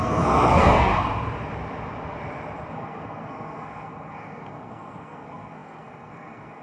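A vehicle driving past on the road: tyre and engine noise swells to its loudest about half a second in, then fades away slowly.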